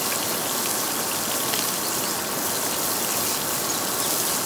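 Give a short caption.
River water flowing steadily, a constant rushing.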